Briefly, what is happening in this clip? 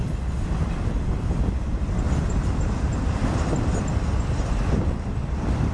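Freight train boxcars rolling past, a steady rumble of wheels on the rails.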